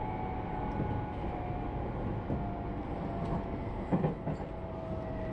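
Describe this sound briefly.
Electric commuter train running, heard from inside the passenger car: a steady rumble of wheels on rail with the motor whine gliding slowly down in pitch.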